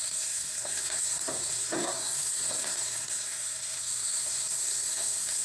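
Chopped carrot, cabbage, green peas and spring onion sizzling steadily in hot oil in a pan on high flame. Now and then the wooden spatula scrapes and knocks against the pan as the vegetables are stirred.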